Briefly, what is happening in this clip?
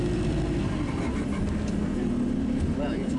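Bus engine and drivetrain running as heard inside the passenger cabin.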